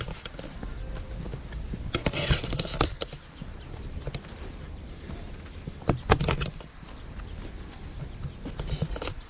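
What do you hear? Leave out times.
Footsteps walking along a dirt footpath through grass, with a steady low rumble underneath.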